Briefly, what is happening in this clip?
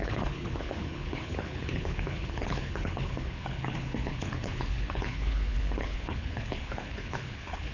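Footsteps on wet paving in the rain.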